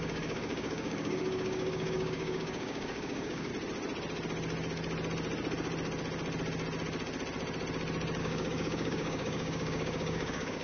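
Multi-needle embroidery machine stitching at speed: a steady rapid needle chatter over a running hum. It drops off at the very end.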